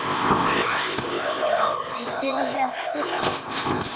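Aerial fireworks going off, with a sharp bang about three and a half seconds in, under excited voices shouting and calling.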